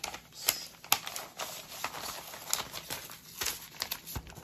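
An old comic book being handled close up: irregular crinkling with many small crackles and clicks.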